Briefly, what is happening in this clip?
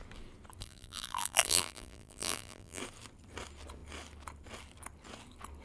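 A person chewing crunchy food close to the microphone: irregular crisp crunches.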